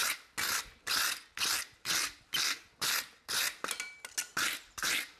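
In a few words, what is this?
wire brush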